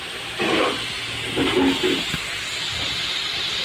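Pork chops sizzling in a hot flat griddle pan, a steady hiss.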